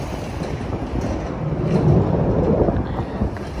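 Wind buffeting the microphone: a rough, uneven low rumble that swells around the middle and eases off again.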